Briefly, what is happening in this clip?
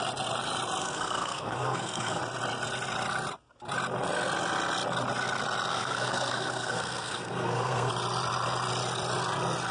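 Scroll saw running steadily, its reciprocating blade cutting fretwork in walnut.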